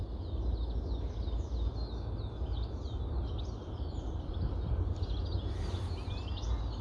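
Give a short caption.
Many small birds chirping and twittering continuously, with a steady low rumble of wind on the microphone.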